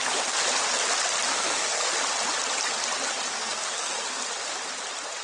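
Steady rush of running water, fading out slowly.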